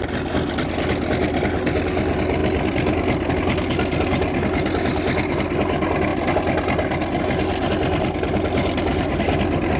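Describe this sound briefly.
TBM-3E Avenger's Wright R-2600 Cyclone 14-cylinder radial engine idling steadily, its propeller turning.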